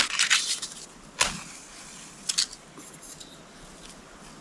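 Light handling rustle, then one sharp strike about one and a half seconds in: a paper book match being struck to light a solid-fuel stove. A brief, fainter scrape follows about a second later.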